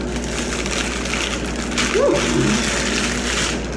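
A small plastic accessory bag rustling and crinkling as it is opened and handled, with an irregular rustle that grows louder about halfway through.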